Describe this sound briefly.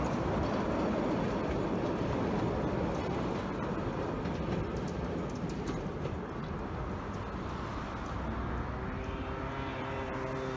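Vintage electric tram and its trailer cars rolling past on the rails, a steady rumble of steel wheels on track that eases off slightly as the train draws away.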